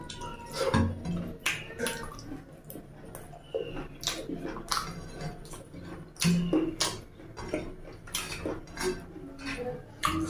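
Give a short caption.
Hand-eating sounds: fingers mixing rice with curry on a plate and wet chewing and mouth smacks, heard as a steady run of short wet clicks.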